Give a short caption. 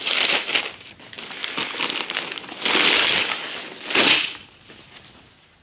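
Plastic wrapping rustling and crinkling as jeans are pulled out of a pressed clothing bale and handled.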